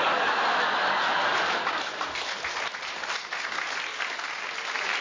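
Studio audience applauding: dense clapping that starts abruptly, is strongest for the first couple of seconds and then eases off slightly.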